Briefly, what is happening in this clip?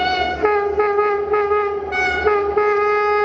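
Air horn of the GM-re-engined CFR diesel locomotive 65-1300-6 sounded in a long sequence of short toots and longer blasts, played like a tune.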